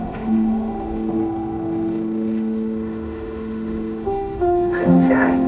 Camp Exodus - Balz is playing the tapes at the Camp Exodus
camp exodus is a performative architecture, a temporary laboratory, an informative space station in the format of a garden plot.
orientated on the modular architectures and "flying buildings", the camp exodus compasses five stations in which information can be gathered, researched, reflected on and reproduced in an individual way. the camp archive thus serves as a source for utopian ideas, alternative living concepts, visions and dreams.
Balz Isler (Tapemusician) was invited to experiment with Gordon Müllenbach (Writer).
2 August, ~17:00